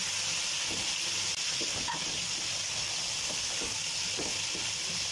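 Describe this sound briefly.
Sliced tomatoes and green chillies hitting hot oil in a pot and sizzling with a steady hiss that sets in suddenly and eases a little over time. A wooden spoon stirs them.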